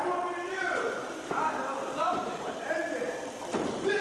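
Indistinct voices talking through most of the stretch, with a single sharp thud on the wrestling ring mat near the end.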